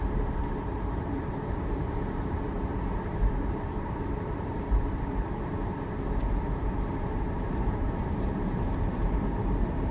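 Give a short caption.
Jet engines of a McDonnell Douglas MD-11 trijet freighter heard across the airfield during its takeoff roll: a steady whine over a low rumble.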